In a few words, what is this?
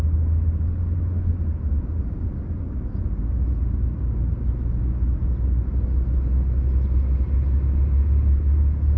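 rumble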